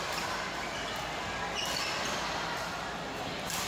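Badminton rackets striking a shuttlecock in doubles rallies: a few sharp hits, the clearest near the end, with short squeaks of shoes on the court floor. Underneath is a steady din of voices echoing in a large sports hall.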